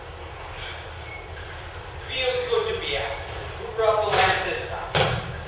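A brief lull in stage dialogue with a low room hum, then actors' voices resuming from about halfway through, carrying in a hall, with a short thump shortly before the end.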